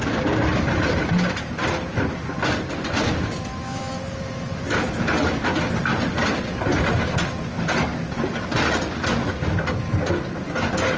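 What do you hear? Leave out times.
JCB JS-series tracked excavator working: its diesel engine runs steadily while the steel bucket digs and scrapes into broken shale. Rocks knock and clatter irregularly throughout as stone breaks loose and tumbles.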